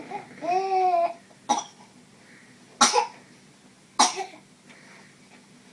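Infant cooing briefly twice, then three short coughs about a second apart, the first two pitched like a baby's voice in between.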